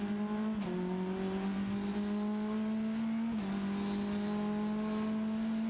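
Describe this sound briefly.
Mitjet race car engine heard from on board under hard racing.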